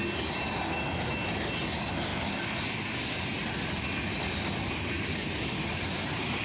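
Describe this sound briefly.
A commuter train rolls away.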